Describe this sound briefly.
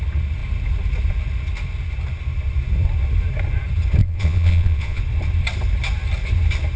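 Onboard sound of an RC rock crawler driving over a rough dirt trail: a steady low rumble of the chassis and body shaking, with scattered knocks as it goes over roots and ruts.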